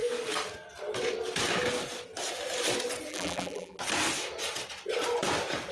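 Hands handling a plastic LCD writing tablet: a few sharp knocks and clicks of the plastic case as it is pressed and turned over, the loudest about four seconds in, over a faint steady tone.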